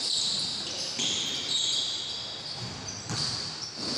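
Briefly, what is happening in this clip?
Basketball play on an indoor court: sneakers squeak repeatedly on the floor, with several sharp thuds of the ball bouncing and feet landing, echoing in the large hall.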